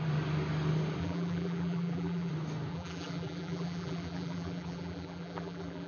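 Steady low mechanical hum with a hiss behind it.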